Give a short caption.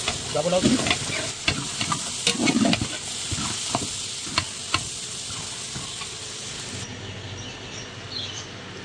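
Long metal spatula stirring and scraping shredded cabbage and carrot in a large aluminium pot, with frequent sharp clinks of the spatula against the pot's side.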